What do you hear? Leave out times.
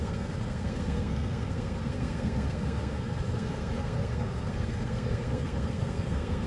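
An engine running steadily.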